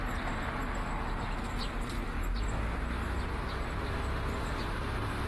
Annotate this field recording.
At the intersection, Traffic Sound, Birds singing